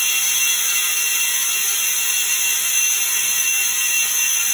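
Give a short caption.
Compressed air from an air-compressor inflator hissing steadily into a UTV sand tire to seat its bead on a beadlock wheel. The hiss is high and even.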